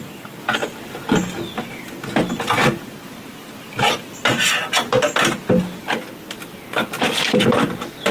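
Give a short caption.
Flathead screwdriver prying at an LCD monitor's sheet-metal frame and plastic housing, in irregular bursts of clicks, knocks and scrapes with short pauses between them.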